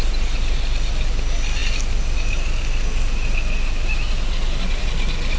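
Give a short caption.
Axial SCX10 scale RC crawlers driving over dry leaf litter: the small electric motors and geartrains give a thin high whine that swells as each truck passes close, over the rustle and crackle of tyres on leaves.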